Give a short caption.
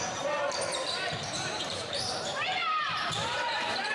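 Basketball being bounced on a hardwood gym court during live play, amid indistinct calls and shouts from players and spectators, echoing in a large hall.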